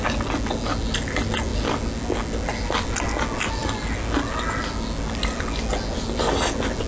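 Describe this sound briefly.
Close-miked eating of rice and curry by hand.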